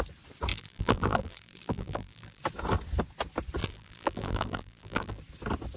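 Wrench turning a brass threaded fitting onto an IBC tank's plastic valve outlet, threaded with Teflon tape. Irregular metal clicks, knocks and short scrapes come as the tool grips, slips and is repositioned.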